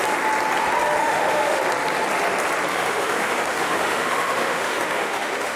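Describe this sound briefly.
Audience applauding.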